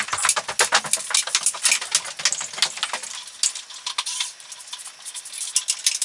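PVC electrical conduit pipes being handled and fitted, making quick, sharp plastic clicks and taps. The clicks come thick and fast for about three seconds, then thin out.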